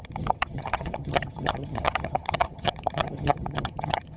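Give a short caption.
Rapid, uneven knocking and rattling from a camera strapped to a dog's back, jolted with every step as the dog moves about.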